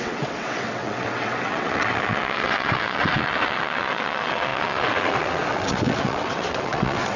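A passing vehicle: a rushing noise that swells for a few seconds, peaks in the middle and fades away. A few low thumps hit the microphone along with it.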